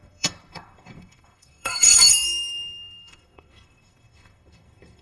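A steel wrench clanging once about one and a half seconds in, ringing like a bell and dying away over about a second, after a few light tool clinks.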